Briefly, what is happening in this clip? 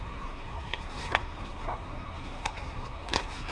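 Pages of a hardcover picture book being opened and turned.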